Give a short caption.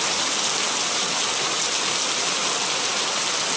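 Steady heavy rain: an even, unbroken hiss of falling drops.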